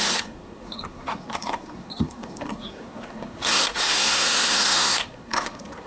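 Cordless drill/driver running in two short bursts, backing out the screws of a door-jamb strike plate. Small clicks and knocks of the screws and plate come between and after the bursts.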